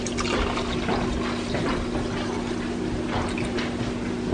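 Fresh goat milk poured in a steady stream through a stainless steel funnel into a glass mason jar, the jar filling.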